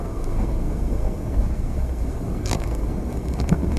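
Low steady rumble of a motorized bicycle with a small four-stroke brush-cutter engine being ridden, heard from a camera mounted on the bike. Two sharp clicks or rattles come from the bike, about three seconds in and again a second later.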